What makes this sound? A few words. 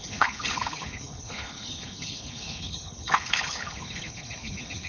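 water splashing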